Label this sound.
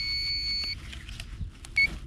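metal detector pinpointer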